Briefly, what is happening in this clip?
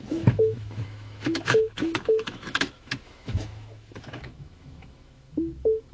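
Mini Cooper S Clubman's dashboard warning chime: a low-high two-tone beep, three pairs to a burst.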